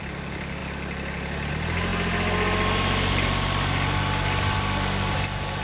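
An engine running steadily at idle, a low even drone that gets louder about one and a half seconds in.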